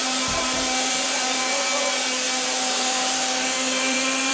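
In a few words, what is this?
vacuum cleaner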